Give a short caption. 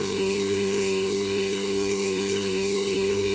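Hermetic refrigerator compressor, single-piston, with its shell cut open, running on direct mains power: a loud, steady, noisy hum as the piston keeps compressing and pumping out air.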